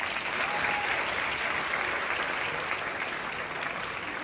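An audience applauding. The clapping starts abruptly and slowly dies down.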